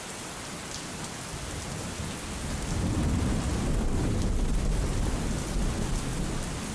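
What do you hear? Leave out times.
Steady rain.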